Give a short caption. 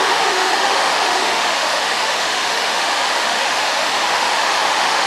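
Diesel engine of a fully loaded Isuzu light truck working hard up an incline, heard as a steady rushing drone.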